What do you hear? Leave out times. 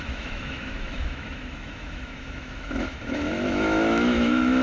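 Beta 250 RR two-stroke dirt bike engine revving up and down in repeated bursts as the throttle is worked on and off, with lower-revving stretches between.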